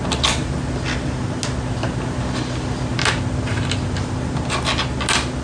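Small wooden stamp-game tiles clicking faintly as they are set down one at a time on a wooden tabletop: a handful of separate light taps, the loudest about five seconds in. A faint steady low hum runs underneath.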